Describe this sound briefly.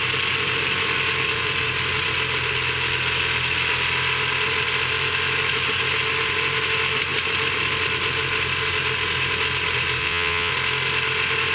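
Quarter midget race car's small engine running steadily at speed, heard from on board, its note dipping and rising only slightly.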